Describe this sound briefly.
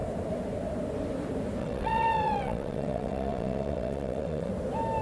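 Winter storm wind blowing steadily.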